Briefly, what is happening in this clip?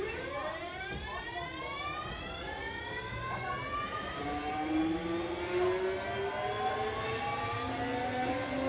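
Kintetsu 7000 series train's Mitsubishi GTO-thyristor VVVF inverter and traction motors whining as the train accelerates away from a stop.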